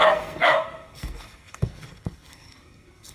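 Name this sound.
dog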